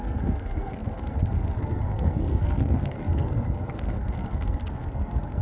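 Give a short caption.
Wind buffeting the microphone: a low, gusty rumble that swells and falls throughout.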